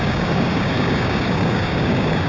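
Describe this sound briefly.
Touring motorcycle riding at road speed, heard from a camera mounted on the bike: a loud, steady rush of wind and running noise with no sudden changes.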